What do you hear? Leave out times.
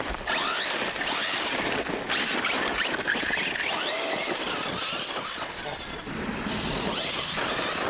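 Arrma Kraton 6S BLX brushless electric RC truggy driving hard: a high squealing whine from its motor and drivetrain that wavers up and down with the throttle.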